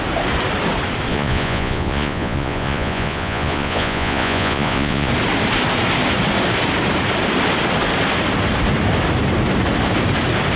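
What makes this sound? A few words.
wind and waves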